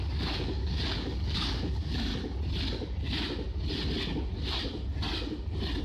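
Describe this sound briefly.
Eurostar high-speed train passing close by at speed.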